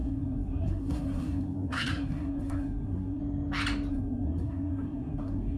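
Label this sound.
parrot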